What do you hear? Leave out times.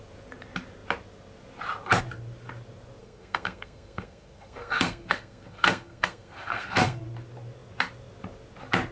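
Irregular light clicks and taps of a metal fork and fingertips against a fluted metal tart tin, some with a dull knock of the tin on the table, as tart dough is pressed into the tin and pricked.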